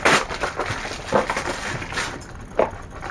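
A small cardboard Funko Mystery Minis blind box being opened by hand, making a few sharp cracks and rustles of packaging. The loudest crack comes about a third of half a second in, and smaller ones follow over the next few seconds.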